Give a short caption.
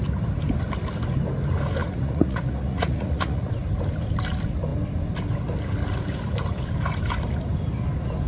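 Hand-pushed rice paddy weeder worked through flooded mud: water sloshing and splashing, with many short scattered clicks and splashes over a steady low rumble.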